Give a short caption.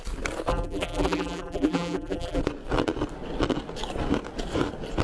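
Crunchy bites and chewing of soft, packed freezer frost (freezer foam ice), a dense run of rapid crunches with no pause.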